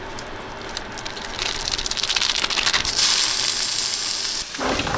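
Raw ground turkey dropped into hot oil in a cast-iron skillet, sizzling and crackling loudly from about one and a half seconds in, then settling into a steady hiss that eases off near the end.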